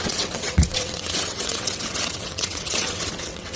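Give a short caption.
Clear plastic wrapping crinkling and rustling as it is handled around a drone charger.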